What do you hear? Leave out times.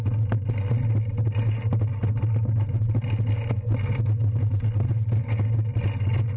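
Loud, steady low rumble of a bicycle rolling over brick paving, the jolts carried straight through the handlebar camera mount, with some wind on the microphone.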